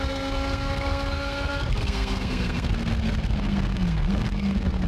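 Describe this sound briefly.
Legends race car's motorcycle-derived engine heard from inside the cockpit at full throttle, its pitch climbing and dropping sharply at three quick upshifts.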